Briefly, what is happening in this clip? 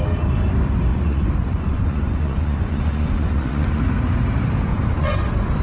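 Heavy mixed road traffic: a steady, dense rumble of motorcycle, auto-rickshaw, truck and bus engines and tyres.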